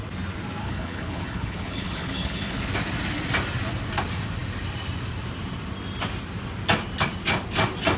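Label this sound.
chopping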